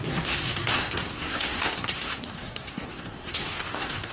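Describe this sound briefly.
Pole saw sawing back and forth through the fibrous seed stalk of a Trachycarpus wagnerianus palm.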